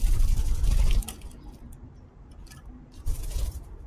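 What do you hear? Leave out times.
Birds pecking and scraping at a wire suet cage right beside the camera.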